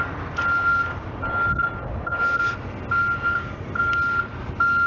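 Truck's reversing alarm beeping as it backs up: a steady single-pitched beep repeating a little more than once a second, about seven beeps in all.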